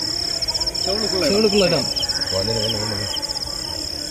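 Night crickets trilling: a steady high-pitched drone with quick pulsed chirps over it, and a person's voice briefly in the middle.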